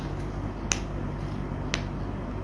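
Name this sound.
click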